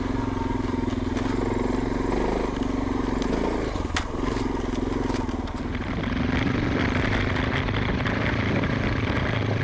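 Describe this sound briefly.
Suzuki DR650's single-cylinder four-stroke engine running under way at fairly steady revs, its pitch drifting slightly up and down.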